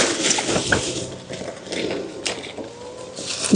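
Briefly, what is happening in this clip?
Coleus stems and dry hosta leaves being pulled up and torn off by hand: faint, scattered sharp snaps and clicks with a few short spells of leaf rustling.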